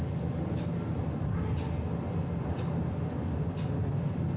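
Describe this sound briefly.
Knitting needles clicking softly and irregularly as wool is knit, over a steady low hum.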